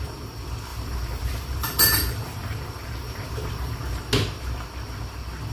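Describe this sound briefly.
Kitchenware clinking.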